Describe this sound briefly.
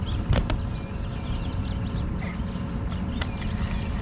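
Low steady rumble aboard a fishing kayak under way, with a few scattered sharp clicks and knocks of gear against the hull.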